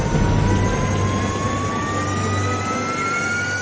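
Jet engine spooling up: a thin whine rising steadily in pitch over a steady rush of noise and a low hum.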